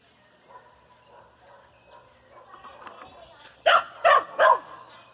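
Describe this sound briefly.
A dog barking.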